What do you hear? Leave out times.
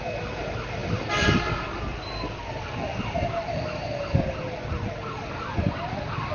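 Several emergency-vehicle sirens wailing at once, their rising and falling tones overlapping.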